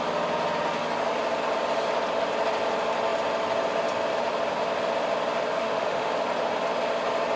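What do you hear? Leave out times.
2022 MZ775 tractor's engine running steadily under load while tilling, heard inside the cab, a continuous drone with a steady whining note.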